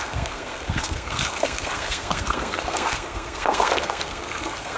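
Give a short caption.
Shallow stream running over stones, with light splashes as someone wades in and stirs the water with their hands.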